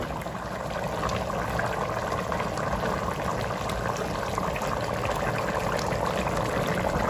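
Crab roast masala gravy bubbling steadily in a pan as it simmers and reduces.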